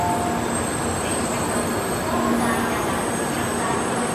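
N700-series Shinkansen train rolling slowly into the platform as it comes to a stop: a steady rumble with a low hum, and two brief higher tones near the start.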